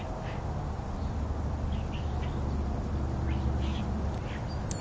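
Wind rumbling on the microphone, with a scatter of short, faint high chirps from birds.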